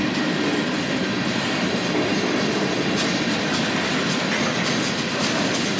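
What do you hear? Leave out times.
Freight cars of a mixed manifest train rolling past, wheels clicking over rail joints with a steady rumble.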